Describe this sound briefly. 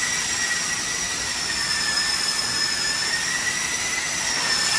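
LEGO Technic Ferrari model driven by two LEGO Powered Up L motors through its gear train on a BuWizz 3.0 Pro at full power: a high-pitched electric whine. It rises quickly as the motors spin up, holds fairly steady with small dips in pitch.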